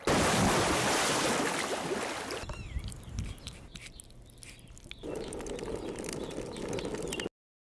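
A run of short outdoor clips. First a loud rushing hiss for about two seconds, then soft wet squelching and clicks of hands rubbing masala paste onto a pomfret fish, with a bird chirping. Then a steadier rushing noise that cuts off abruptly near the end.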